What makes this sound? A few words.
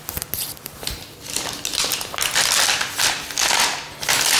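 rustling material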